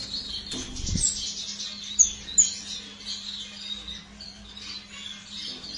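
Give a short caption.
Small caged aviary birds, finches among them, chirping and twittering in many short high calls.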